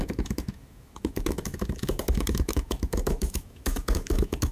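Typing on a computer keyboard: a quick, irregular run of key clicks with a short pause about a second in.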